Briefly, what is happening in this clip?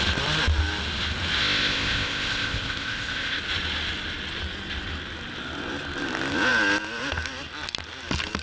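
Suzuki RM250 two-stroke single-cylinder motocross engine running hard under load, heard from the bike itself, its pitch rising and falling as the throttle is worked and gears change.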